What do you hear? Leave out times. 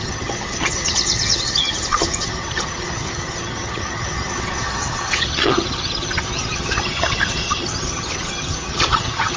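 Liquid pouring and trickling, with scattered sharp clicks and knocks and a few short high chirps.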